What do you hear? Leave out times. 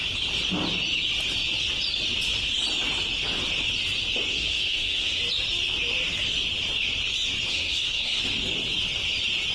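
A large brood of fifteen-day-old native (nati) chicks peeping all together, a dense, steady high-pitched chorus with many overlapping calls. The flock is lively and active.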